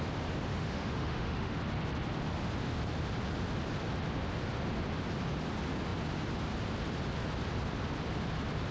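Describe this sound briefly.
Steady rush of wind over the microphone with the low drone of an AutoGyro MTO gyroplane's engine and propeller in level cruise flight.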